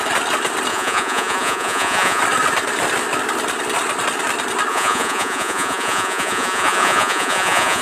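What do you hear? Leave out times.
Areca nut cracking machine running steadily, its motor hum under a continuous rattling clatter of nuts being cracked.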